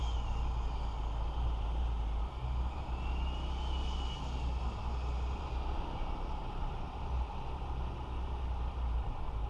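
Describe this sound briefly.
Motorcycle ride in traffic heard through an action camera: steady road and engine noise under heavy, uneven wind rumble on the microphone.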